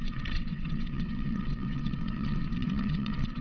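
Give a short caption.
Steady low rumble of a running vehicle engine, its pitch nearly unchanged throughout.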